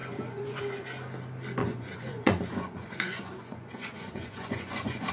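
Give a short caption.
A wooden spatula scrapes dried, stuck-on lentil residue from the bottom of a non-stick karahi with a little water in it, loosening it before washing. The scraping is broken by a few knocks of the spatula against the pan.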